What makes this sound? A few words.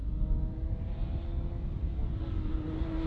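motorcycle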